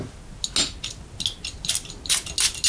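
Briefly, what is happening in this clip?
Fingers handling and tapping a heavy glass perfume bottle with a metal atomizer.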